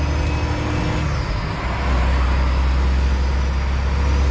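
Freightliner Classic semi truck's diesel engine droning steadily at highway cruise, heard from inside the cab along with tyre and road noise. The low drone dips briefly about one and a half seconds in, then comes back.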